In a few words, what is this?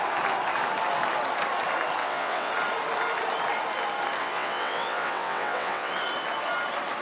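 crowd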